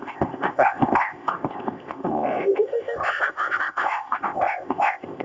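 A boxer dog barking and yipping excitedly while splashing in a swimming pool, with pitched, wavering calls in quick succession.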